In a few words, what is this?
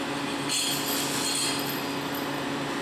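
crane chain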